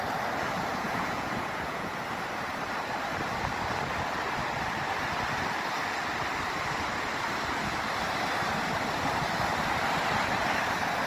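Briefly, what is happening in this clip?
Surf breaking close by and washing up the sand in a steady rush of white water.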